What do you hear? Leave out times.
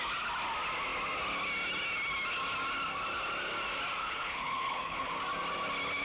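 Chevrolet muscle car doing donuts, its rear tires screeching without a break under a high-revving engine.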